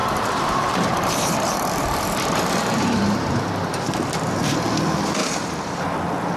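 Steady rushing noise of a boat on a moving river, with a sharp knock about a second in and a louder one about five seconds in.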